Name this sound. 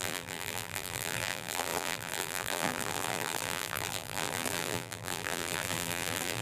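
plastic packet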